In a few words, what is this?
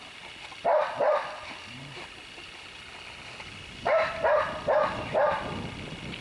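dog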